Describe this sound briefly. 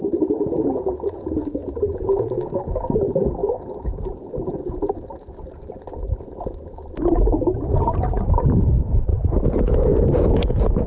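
Muffled underwater sound of a sailboat's hull being scrubbed clean of algae with a long-handled brush: a low gurgling rumble with scattered scraping clicks.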